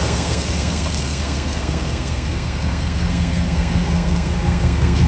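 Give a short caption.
2002 Dodge Ram 1500's 4.7-litre Magnum V8 idling steadily. First it is heard at the open engine bay, with a mix of running-engine and accessory noise.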